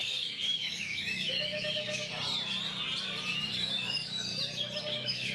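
Oriental magpie-robin singing a fast, continuous stream of varied chirps and whistles, with a low steady hum underneath.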